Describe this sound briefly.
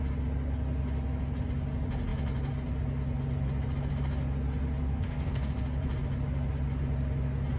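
Volvo D9B 9.3-litre diesel engine of a Volvo B9TL double-decker bus, heard from inside the upper deck, running steadily.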